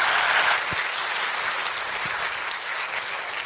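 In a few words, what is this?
applause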